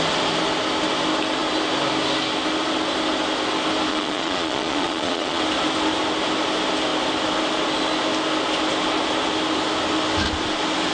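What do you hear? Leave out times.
Okuma CNC turning center running and cutting a turned part under coolant spray: a steady mechanical whir with a constant hum and a lower tone that comes and goes.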